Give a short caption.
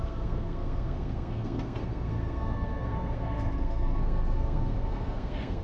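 Steady low rumble of suitcase wheels rolling over a tiled floor, with faint steady tones above it.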